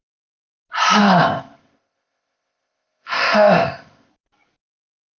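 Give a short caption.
Loud voiced "haaa" exhalations in a yoga breathing exercise, each breathed out with the head dropped back.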